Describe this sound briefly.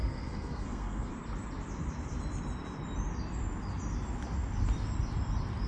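Songbirds singing, with many short chirps and trills, over a steady low rumble of wind on the microphone.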